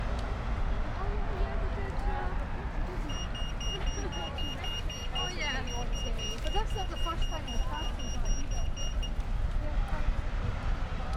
Soundscapes > Urban
A walk through london
Walking through the London traffic on the way back from a shoot. lots of engine motors busses traffic lights and chatter
ambience, lights, london, traffic, urban